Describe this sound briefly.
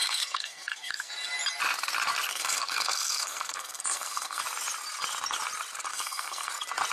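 Steel scraping tools rasping and squeaking against rusted steel burner parts of an old cassette stove as the rust is scraped off. The scratching is high-pitched and continuous, broken by many small sharp clicks.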